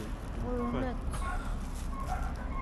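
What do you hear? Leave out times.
Black plastic bag rustling as hands move plastic-wrapped items inside it, with faint voices and a steady low rumble behind.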